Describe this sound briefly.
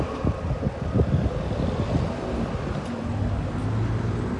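City street ambience: road traffic passing along the street, a steady low rumble of car engines and tyres.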